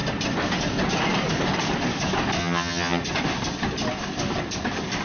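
A Great Western pannier tank steam locomotive and Pullman coaches rolling slowly past, wheels clicking and clattering over rail joints and pointwork with a steady rumble.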